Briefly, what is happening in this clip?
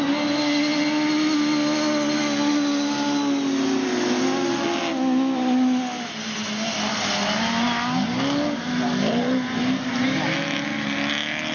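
Autograss race car engines revving hard as several cars lap a dirt oval, the pitch climbing and dropping again and again with gear changes and corners, more than one car heard at once.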